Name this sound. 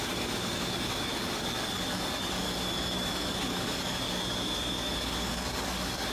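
machinery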